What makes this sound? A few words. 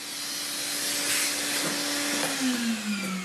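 rotary tool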